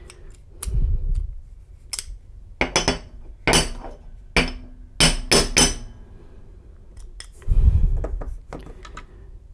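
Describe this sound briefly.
Sharp metallic hammer taps on a small punch, in scattered groups of one to three strikes, beating a retaining pin out of an American 747 padlock, with duller handling knocks in between.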